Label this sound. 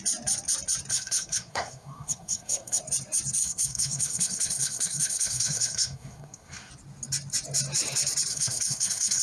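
marker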